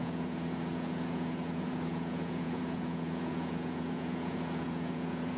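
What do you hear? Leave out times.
Light high-wing aircraft's engine and propeller droning steadily in level flight, heard from inside the cabin with a constant rush of air noise.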